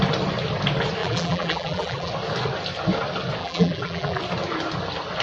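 Thick tomato sauce with meatballs bubbling in a frying pan, with small pops scattered through it, while a wooden spoon stirs and knocks against the pan.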